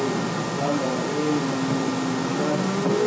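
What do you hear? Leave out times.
Steady electrical hum on a computer recording.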